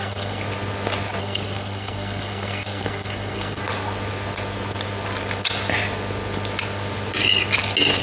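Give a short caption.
Chicken chow mein noodles being slurped and chewed, with short slurps, wet mouth clicks and a fork clinking and scraping on the plate.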